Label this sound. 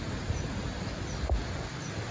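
ambient noise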